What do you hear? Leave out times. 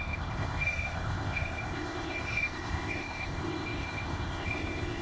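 Backup alarm of an IHI IC70 crawler carrier beeping in a steady, evenly spaced rhythm as the machine reverses up a lowboy trailer's ramps, over the steady hum of its engine running.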